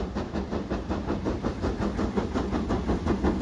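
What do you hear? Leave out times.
Steam locomotive hauling a passenger train.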